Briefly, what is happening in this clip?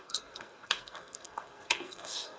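Close-miked eating sounds: fingers mixing and squeezing rice with oily curry, and chewing with lip smacks, heard as a steady run of short, sharp clicks and smacks.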